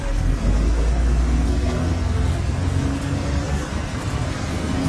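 Road traffic on a wet town street: a strong low engine rumble rises about half a second in and is loudest over the next two to three seconds, then eases, over a steady hiss of city traffic.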